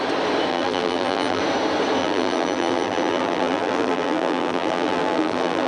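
Yak-40 jet in level flight, heard from inside: a steady rushing drone of engines and airflow that stays even throughout.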